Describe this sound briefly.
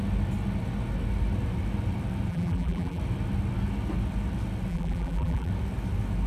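Steady low rumble with a constant hum, heard from inside a passenger carriage as it is shunted slowly along rails onto a train ferry's deck.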